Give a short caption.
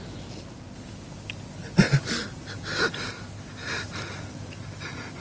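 A man weeping in grief, in broken, gasping sobs and breaths.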